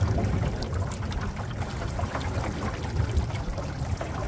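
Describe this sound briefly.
Water sloshing and trickling along the hull of a small boat under way, with a steady low rumble of wind on the microphone.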